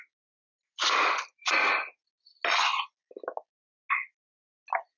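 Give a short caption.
Cut raw potato pieces being handled on a wooden board and dropped one by one into a ceramic pot.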